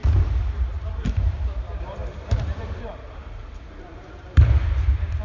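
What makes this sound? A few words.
wrestling mat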